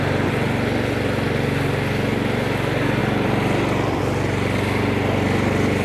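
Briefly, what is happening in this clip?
Honda Izy petrol lawnmower's single-cylinder four-stroke engine running steadily at a constant speed while the mower is pushed across the lawn cutting grass.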